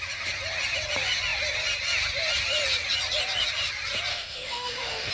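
A dense chorus of many birds calling at once: a constant mass of high chirps, with lower rising-and-falling calls repeating several times a second.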